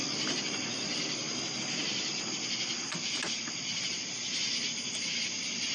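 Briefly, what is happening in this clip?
Steady outdoor chorus of crickets chirping.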